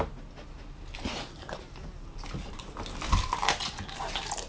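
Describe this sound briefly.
A German Shepherd mix dog chewing raw monkfish close to the microphone: wet smacking and rapid clicky crunches.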